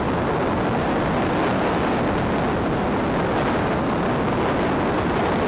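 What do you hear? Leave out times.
Steady, loud rush of wind and motor noise from a Multiplex EasyStar electric foam model plane in flight, picked up by the action camera riding on board.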